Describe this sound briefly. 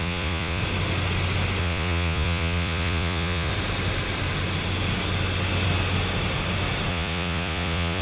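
de Havilland DHC-3 Otter turboprop engine and propeller droning steadily in flight, heard from inside the cabin as a low hum under a wash of rushing noise.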